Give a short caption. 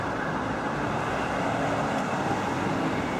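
Emergency vehicle siren passing through heavy traffic.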